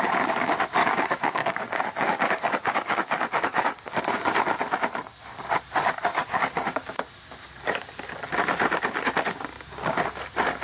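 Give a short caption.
French fries shaken in a lidded plastic container to coat them with cheese powder: a dry rattling and rustling of fries against the plastic, in repeated bouts with short pauses.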